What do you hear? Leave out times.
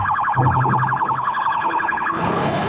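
Police siren sounding a rapid warbling yelp, its pitch swinging quickly up and down over and over.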